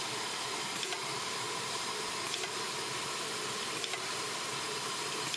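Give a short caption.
Aluminum corrugated fin machine running steadily: a dense, even mechanical whir and hiss with faint ticks, as the corrugated fin strip is fed through.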